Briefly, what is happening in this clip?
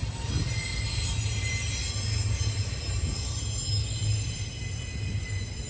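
Double-stack intermodal well cars rolling past: a steady low rumble of steel wheels on rail.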